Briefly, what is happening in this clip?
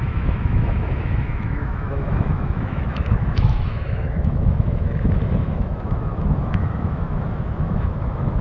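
Wind buffeting the microphone of an action camera on a paraglider in flight: a steady low rushing.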